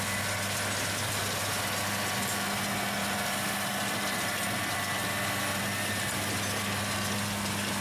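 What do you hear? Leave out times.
Tractor diesel engine running steadily under load, pulling a McHale round baler that gathers and compresses grass into a bale.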